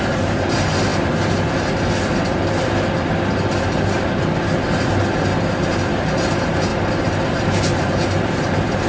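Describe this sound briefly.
Steady low hum with an even hiss, constant in level throughout.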